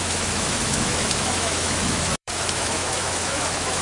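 Heavy rain falling steadily, splashing on wet ground and tents. The sound cuts out for an instant just past halfway, then the rain carries on.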